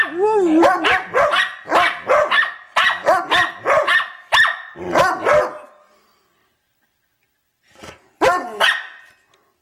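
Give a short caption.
Pointer dogs 'singing': rapid runs of barks and yowls together.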